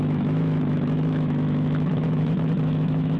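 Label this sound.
motorcycle exhaust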